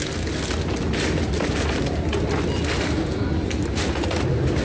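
Supermarket aisle ambience: a steady low hum with scattered faint clicks and knocks.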